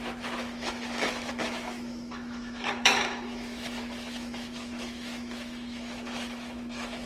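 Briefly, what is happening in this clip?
Leather of a new Rawlings Heart of the Hide PROYM4BC catcher's mitt being handled and worked by hand on a padded bench: irregular rubbing and rustling with a few sharper knocks, over a steady low hum.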